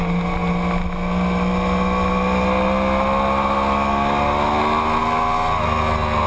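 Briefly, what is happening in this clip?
2009 Yamaha YZF-R1's crossplane inline-four engine running hard at high revs, heard from on board.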